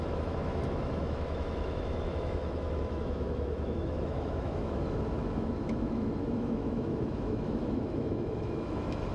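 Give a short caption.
Mack Granite plow truck's diesel engine running steadily under way, heard from outside the cab beside the wing plow as it pushes snow along the road. A constant loud drone, with a few tones in it drifting slightly in pitch.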